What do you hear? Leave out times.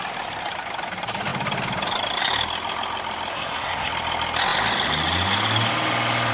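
Caterpillar 3406B inline-six diesel in a 1995 Freightliner FLD 120, an engine the owner calls bad, running.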